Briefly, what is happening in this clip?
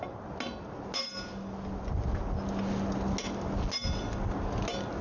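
Hammer striking a steel punch held in the hub of a truck brake drum: about a dozen sharp metallic blows at an uneven pace, several of them ringing on.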